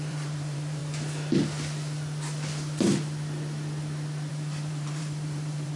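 Two short knocks about a second and a half apart, the second sharper, as painting gear is handled on the work table, over a steady low hum.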